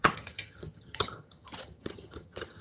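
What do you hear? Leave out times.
Dungeness crab shell cracking and being picked apart: a run of sharp, irregular clicks and snaps, with a couple of brief murmurs from the eater.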